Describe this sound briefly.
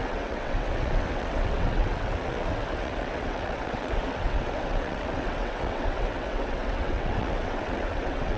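Stream water rushing steadily, with wind rumbling on the microphone at times.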